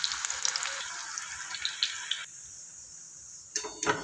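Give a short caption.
Onion bhajis deep-frying in hot oil.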